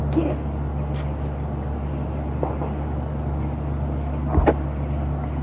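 A steady low mechanical hum with a few sharp clicks or snaps over it, the loudest near the end.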